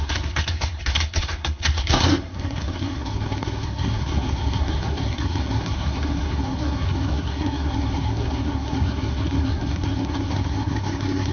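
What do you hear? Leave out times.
A 383 cubic-inch Chevy V8 (bored .030 over, 11:1 compression, Demon 750 CFM carburettor) running on a test stand through open headers.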